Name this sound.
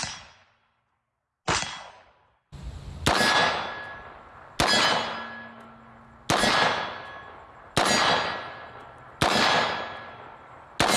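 clang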